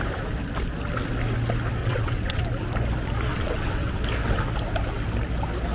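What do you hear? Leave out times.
Water lapping and splashing around a paddled sea canoe, with a few light paddle splashes, over a steady low rumble.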